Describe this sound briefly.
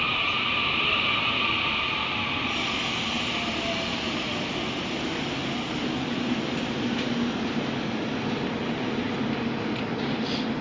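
Electric passenger train rolling into a station platform and slowing to a stop.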